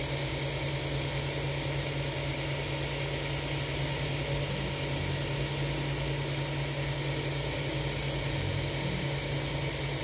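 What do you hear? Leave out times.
Sovol SV04 3D printer running a print. A steady fan whir with a high whine sits over a low motor hum that wavers and breaks up irregularly as the print head moves.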